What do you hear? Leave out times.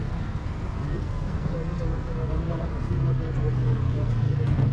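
Roadside street ambience.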